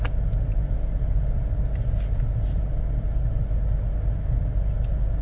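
Steady low rumble of interview-room background noise, with a few faint clicks.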